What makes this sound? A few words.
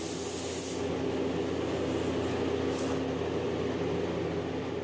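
spray gun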